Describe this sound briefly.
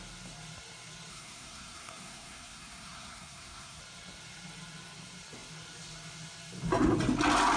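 1980s Armitage Shanks toilet pan in a public toilet being flushed. A few faint knocks come first.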